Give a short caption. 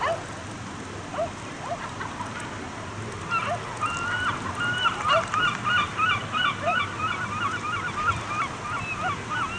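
A flock of birds calling over one another in fast runs of short, repeated calls.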